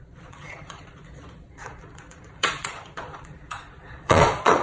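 Sharp plastic clicks and knocks from a Nerf Dino Squad Triceratops toy blaster being handled, about half a second apart, ending in a louder thump with two quick clicks after it near the end.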